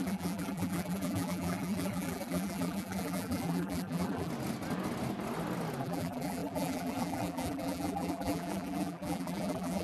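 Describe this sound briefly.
Fox-body Ford Mustang drag car's engine idling steadily.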